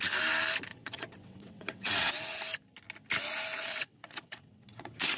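Impact driver run in four short bursts of well under a second each, hammering the 10 mm intake manifold bolts loose one after another.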